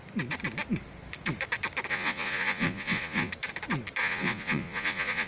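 A man imitating an animal call with his voice through a cupped hand: a quick run of short calls, about three a second, each dropping in pitch, with sharp clicks between them.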